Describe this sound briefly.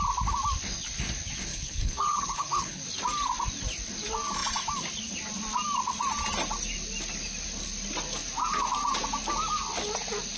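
Zebra doves (perkutut) cooing.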